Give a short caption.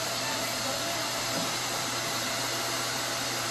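Steady whir of an electric fan or blower with a constant low hum underneath.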